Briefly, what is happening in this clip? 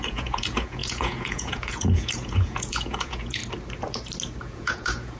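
A person biting and chewing crisp chocolate-coated biscuit sticks (cookies-and-cream Pocky), a faint run of small crunches with a few sharper snaps of bitten-off sticks.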